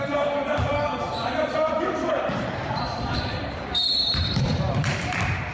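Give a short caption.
Basketball bouncing on a hardwood gym floor during play, with players' and spectators' voices echoing in the hall.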